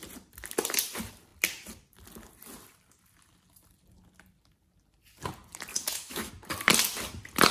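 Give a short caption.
Hands squeezing and kneading glossy slime in a glass dish.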